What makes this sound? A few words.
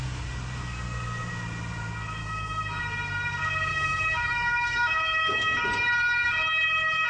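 siren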